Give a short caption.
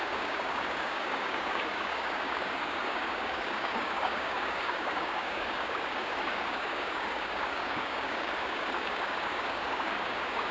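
A mountain creek rushing steadily over a rocky bed.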